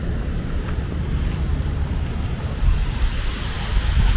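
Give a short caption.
Outdoor park ambience.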